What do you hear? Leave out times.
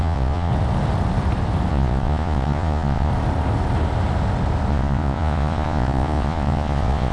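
Kawasaki Vulcan 900's V-twin engine running steadily at highway cruising speed, with wind and road noise on the helmet or bike-mounted camera's microphone.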